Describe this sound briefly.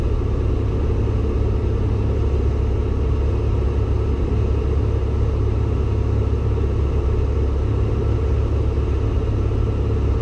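Single-engine light airplane's piston engine and propeller droning steadily in flight, loud and unchanging.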